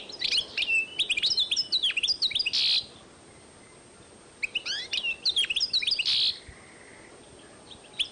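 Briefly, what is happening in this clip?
European goldfinch × canary mule nestlings begging while being hand-fed from a syringe.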